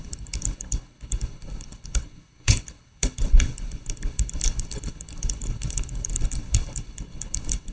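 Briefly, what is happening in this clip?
Computer keyboard being typed on, a fast patter of key clicks.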